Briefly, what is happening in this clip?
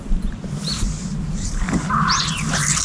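Wild birds calling: a few whistled notes that sweep up and down in pitch.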